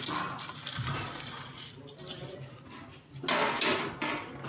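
A hand mixing coarsely crushed fox nuts, raisins, figs and fried edible gum in a steel plate: a dry rustling as the pieces are stirred against the metal, with two louder rustles less than half a second apart about two-thirds of the way through.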